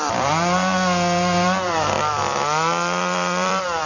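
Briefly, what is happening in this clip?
Small gas two-stroke carving chainsaw running as it cuts into ash wood, its engine pitch sagging and rising with the cut.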